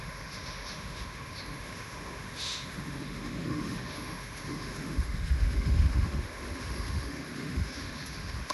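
Outdoor ambience: a faint steady rush, the dull roar of the Crooked River below the rim, with small birds chirping now and then. A low buffeting of wind on the microphone swells a little past the middle, and the sound drops out for an instant near the end.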